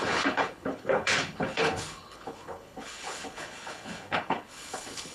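Wooden hive roof being handled and fitted onto the hive body: a series of light knocks and scrapes of wood on wood, the two loudest knocks about one and one and a half seconds in, with a few lighter ones later.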